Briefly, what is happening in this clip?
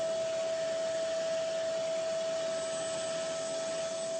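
Portable carpet cleaner's suction motor running steadily, a loud constant whine over the rush of air drawn through its hose and hand tool as it sucks up water.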